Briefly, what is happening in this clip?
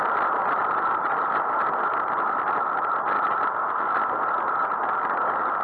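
Steady rushing noise of a bicycle ride recorded on a bike-mounted camera: wind on the microphone and road noise, with motor traffic around.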